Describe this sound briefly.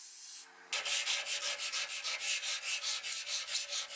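Belt grinder running with a steady hiss and motor hum.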